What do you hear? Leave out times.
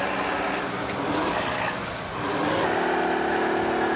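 Crawler bulldozer's diesel engine running, its pitch rising and falling with changes in engine speed.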